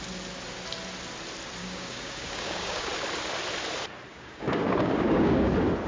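Ocean surf breaking. A steady hiss of whitewater cuts off abruptly about three and a half seconds in, then a big wave breaks with a heavy, deep rumble that swells and fades.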